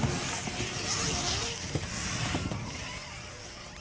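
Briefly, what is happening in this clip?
Movement sounds of a duet on a stage floor: scattered light knocks and scuffs of feet and a manual wheelchair.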